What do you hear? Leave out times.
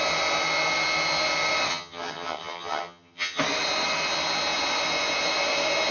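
Cordless drill spinning the lead screw of a DIY CNC router's Z axis, driving the Z carriage along its travel.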